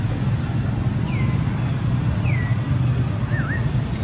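Steady low outdoor rumble with a few short, high whistled chirps over it: two that fall in pitch, about a second apart, then a quick dip-and-rise one near the end.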